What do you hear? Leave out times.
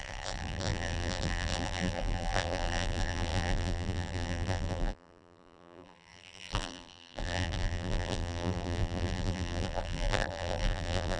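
Onboard sound of a Votec downhill mountain bike running down a dirt trail: heavy wind buffeting on the GoPro microphone over tyre scrape and bike rattle.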